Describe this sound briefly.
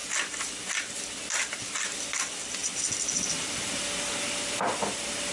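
Pepper mill grinding black pepper.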